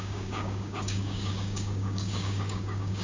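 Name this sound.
dog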